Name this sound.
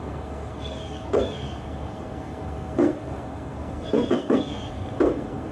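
slaps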